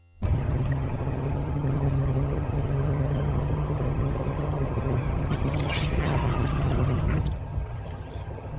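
Steady low rumble of a car driving on a wet road, engine and tyre noise as heard from the dashcam inside the car. About six seconds in comes a sudden loud thump, the loudest moment, and it fades over the next second. A sharp click follows near the end.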